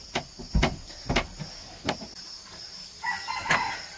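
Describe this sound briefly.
Footsteps and knocks on wooden floorboards and a bed frame as a person walks in and sits down.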